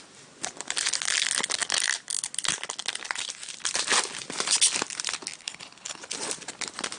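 Foil wrapper of a Pokémon trading card booster pack being torn open and crinkled in the hands, with one sharp click about two and a half seconds in.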